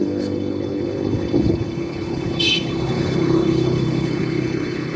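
An engine running steadily, with a short high-pitched beep about two and a half seconds in.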